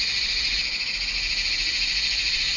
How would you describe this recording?
Insect beeps, Cicadas sound, r, Sound of water, Binaural recordings, Sony PCM D100+ Soundman OKM II